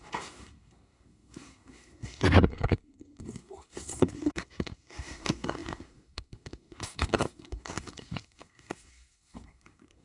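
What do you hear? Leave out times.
Rustling and crinkling close to the microphone as someone shifts about in a cramped hiding spot. It comes in irregular bursts with short pauses between them.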